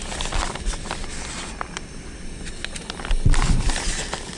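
Light handling noises of fish fillets being worked in flour: scattered soft clicks and rustles, with one louder dull bump about three and a half seconds in.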